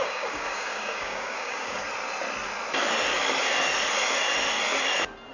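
Hamilton Beach electric hand mixer running, its beaters whirring through red velvet cake batter in a stainless steel bowl. The whir gets louder about three seconds in and stops shortly before the end.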